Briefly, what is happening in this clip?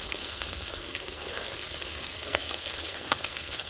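Baby stingrays deep-frying whole in hot oil.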